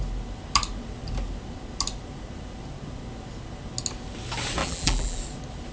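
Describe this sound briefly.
Typing on a computer keyboard.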